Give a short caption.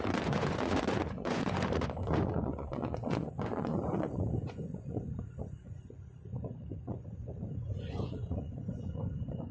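Wind rushing over the microphone of a phone carried on a moving motorcycle, over the bike's engine and road noise.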